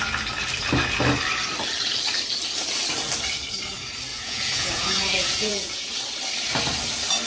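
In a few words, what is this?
sizzling oil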